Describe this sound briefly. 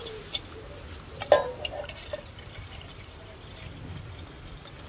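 Water poured from a stainless steel flask into a small camping pot, with sharp metallic clinks and knocks as the flask and pots are handled.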